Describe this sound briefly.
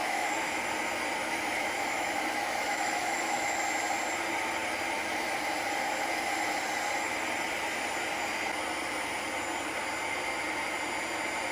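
Bissell ProHeat 2X Revolution carpet cleaner running steadily, its suction motor drawing through the handheld upholstery tool as it is worked over a fabric sofa arm.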